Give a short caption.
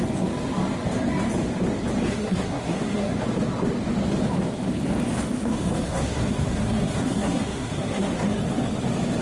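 London Underground S Stock train running past the platform, its wheels clacking irregularly over rail joints above a steady low hum.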